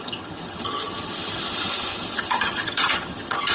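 A soft rustling hiss about a second in as dessert powder goes into a glass bowl of milk, then a metal wire whisk clinking and scraping against the glass in quick taps near the end.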